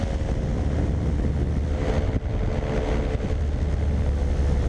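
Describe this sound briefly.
Honda VFR750 V4 engine of an ultralight trike driving a belt-driven Kievprop propeller. It runs low while taxiing on grass.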